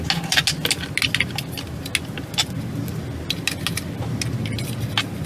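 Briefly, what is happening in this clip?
Irregular clicks, taps and light clatter of hard plastic parts being handled: a 3D-printed cover being fitted over a 3D printer's motherboard and fan, and ribbon cables being plugged in. A faint low hum runs underneath.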